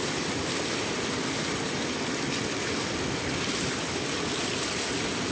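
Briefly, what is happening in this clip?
Water rushing steadily over the edge of a stone sill at a water gate, a constant unbroken flow.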